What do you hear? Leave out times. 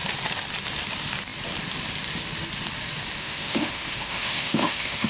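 Bitter gourd, egg and ground meat sizzling in a wok with a steady hiss, while a metal spatula scrapes and knocks against the pan.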